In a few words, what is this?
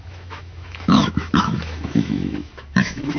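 lion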